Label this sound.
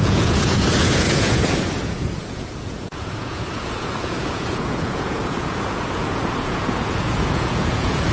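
rushing noise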